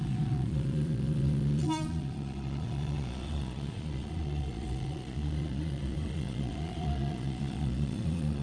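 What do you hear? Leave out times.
Level-crossing warning alarm sounding two alternating tones, over the low rumble of a passing green-and-white commuter train.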